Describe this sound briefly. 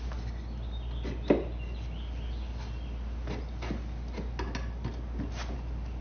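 Mower blade being wedged with a wood block and a tool fitted to the blade bolt.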